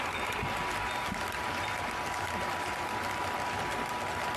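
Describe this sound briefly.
An HO scale model diesel locomotive's sound system blows its horn in a long, long, short, long pattern, the grade-crossing signal. A steady hum from the locomotive runs underneath.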